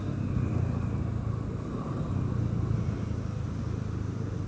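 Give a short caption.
Steady low engine rumble with tyre and wind noise from a vehicle cruising along a road.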